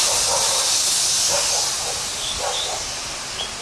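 Loud, even hissing rush of open-air roadside noise that eases off a little after a couple of seconds, with a few faint muffled sounds underneath.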